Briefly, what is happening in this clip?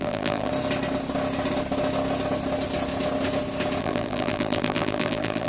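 Plastic crusher (granulator) running at speed, its rotary blades chopping waste plastic: a steady mechanical hum with a dense rattle of clicks from the crushed pieces.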